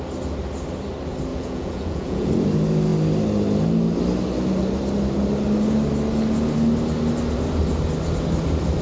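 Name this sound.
vehicle engine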